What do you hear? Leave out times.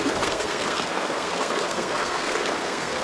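Shallow mountain river running over stones.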